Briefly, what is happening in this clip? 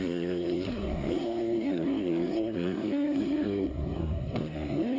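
Motocross dirt bike engine ridden hard and heard up close.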